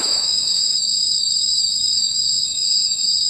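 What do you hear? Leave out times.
Crickets chirping at night, a continuous high-pitched trill.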